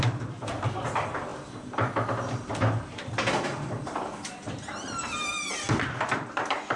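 Foosball table in play: irregular sharp knocks and clacks as the ball is struck by the rod-mounted figures and hits the table.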